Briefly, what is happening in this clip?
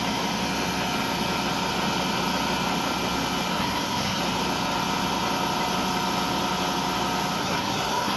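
Vertical turning lathe running steadily while its tool cuts a groove into a large metal ring: a constant mechanical drone with several held tones.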